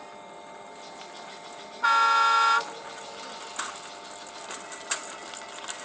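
Diesel locomotive's horn giving one short, loud blast about one and a half seconds in as the train approaches.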